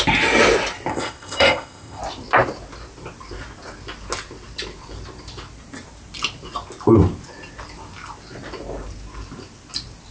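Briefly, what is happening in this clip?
Eating at a table: chopsticks and spoons clicking against ceramic bowls and dishes, with chewing. Among the light clinks come a few louder knocks.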